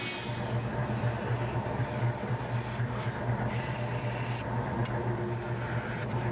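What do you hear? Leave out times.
Spindle sander running with a steady low hum while a pine paddle blank is pressed against its sanding drum, the rasp of the sanding coming and going as the edge is worked.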